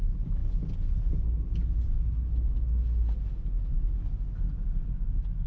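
Small car driving, a steady low rumble of engine and road noise with a few light knocks.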